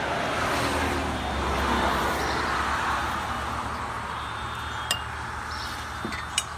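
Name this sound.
car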